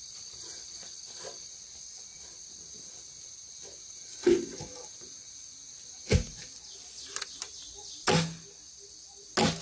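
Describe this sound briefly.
About a dozen sharp knocks or chops at irregular intervals.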